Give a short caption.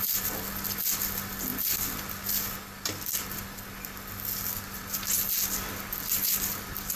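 Wet hands squeezing and patting moist köfte mixture and setting the shaped pieces down in an aluminium tray.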